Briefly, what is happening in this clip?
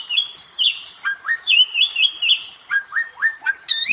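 Bali mynas calling. A few faint calls come first.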